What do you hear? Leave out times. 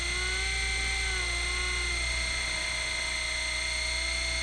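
Nine Eagles Kestrel 500 RC helicopter in flight, its motor whine and rotor noise picked up by the camera mounted on board: a steady high whine over a low hum.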